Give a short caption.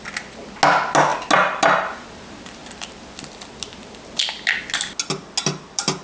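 Eggs knocked against the rim of a glass measuring jug, sharp knocks in pairs.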